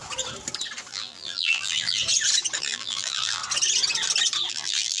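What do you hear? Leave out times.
A flock of budgerigars chattering and chirping continuously, a dense run of rapid high calls that dips only briefly now and then.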